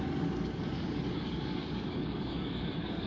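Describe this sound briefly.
Steady engine and motor noise from vehicles alongside a Boeing 747 under tow.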